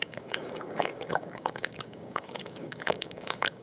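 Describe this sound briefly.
A run of animal sounds: first scattered clicks and rustles with a few short high peeps from a goose and goslings foraging.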